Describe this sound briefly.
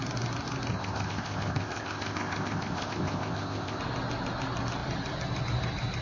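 Homemade magnet-coupled crankshaft and 5 kg flywheel machine, driven by a small 12 V electric motor, running.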